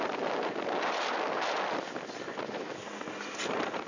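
Wind buffeting the microphone over the rush of a moving boat, heavier for the first two seconds and easing after.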